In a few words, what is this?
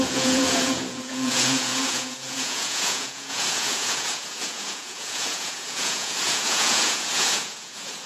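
plastic sheet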